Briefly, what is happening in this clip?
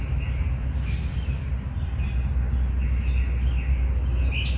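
Night insects calling: short chirps in quick groups, repeated throughout, over a steady low hum and a faint steady high whine.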